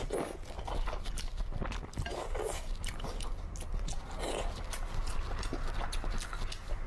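Close-miked eating: noodles slurped at the start and again near the end, with chewing of a piece of beef and many short wet mouth clicks in between.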